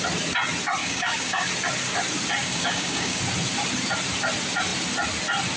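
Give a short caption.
Flour-mill wheat-washing machinery running with a steady rushing hiss.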